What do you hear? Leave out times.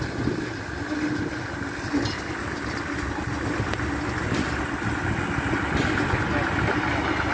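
Hunslet narrow-gauge diesel locomotive running as it propels a coach toward the listener, its engine growing steadily louder.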